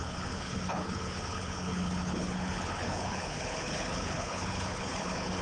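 Kubota combine harvester's diesel engine running steadily as the tracked machine drives down ramps off a truck bed, with a sharp knock about half a second in.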